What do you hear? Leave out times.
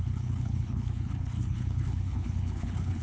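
Small boat's outboard motor running steadily at speed under load, towing a rider on a rope, with the wash of water around the hull.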